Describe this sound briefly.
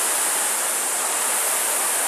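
Air-resistance flywheels of several Concept2 rowing ergometers spinning under hard racing strokes.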